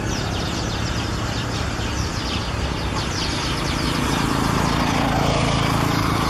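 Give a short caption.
Outdoor ambience of continuous fast high chirping from small birds or insects.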